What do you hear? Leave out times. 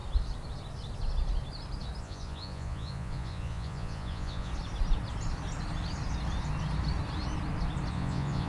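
Backyard bird ambience: many faint, short, high bird chirps keep coming over a steady low rumble.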